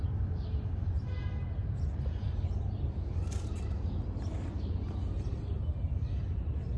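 Outdoor background noise: a steady low rumble with faint, scattered bird chirps.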